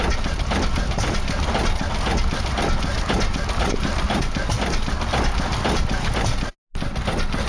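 Crossley horizontal stationary diesel engine running steadily, with an even beat of about three knocks a second over a low rumble. The sound cuts out for a moment near the end.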